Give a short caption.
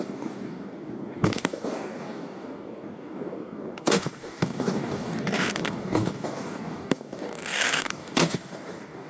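Aerial firework shells firing and bursting overhead in quick, irregular succession, heard from close to the firing site.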